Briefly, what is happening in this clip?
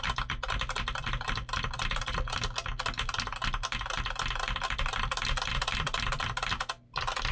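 Fast typing on a Redragon K550 Yama mechanical keyboard with Redragon Purple tactile switches, an aluminium plate and ABS OEM keycaps: a dense, continuous run of key clacks, broken by about five brief pauses.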